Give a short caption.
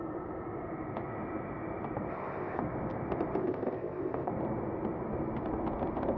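Layered dark ambience soundscape.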